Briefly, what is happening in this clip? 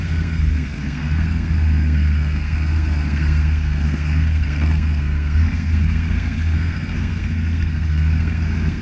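Toyota Land Cruiser HJ61's 12H-T turbo-diesel straight-six pulling the vehicle along a muddy track, a steady low drone that rises and falls a little with the throttle, heard close by from a camera mounted low on the body near the front wheel, with tyre and wind noise over it.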